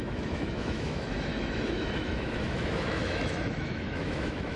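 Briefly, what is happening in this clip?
Boxcars and tank cars of a mixed freight train rolling steadily past at trackside. The wheels rumble on the rail, with a continuous clickety-clack as they cross the rail joints.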